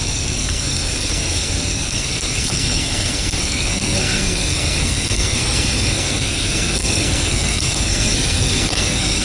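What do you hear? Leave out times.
Protective liner of 3M 467MP double-sided adhesive tape being picked up and peeled off a metal plate, giving a few short sharp clicks and crackles.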